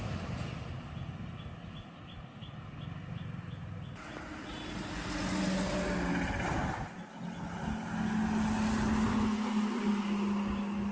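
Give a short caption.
Heavy trucks and other road traffic passing on a highway: engines and tyre noise swell and fade as each vehicle goes by.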